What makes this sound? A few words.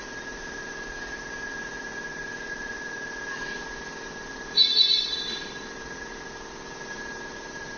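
tools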